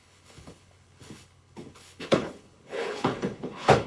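Rustling of a plastic shopping bag and handling noises, with a sharp knock near the end as an item is set on a pantry shelf.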